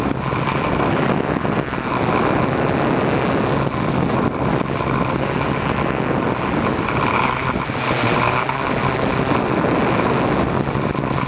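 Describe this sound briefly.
Drone's electric motors and propellers buzzing steadily, heard from the camera on board.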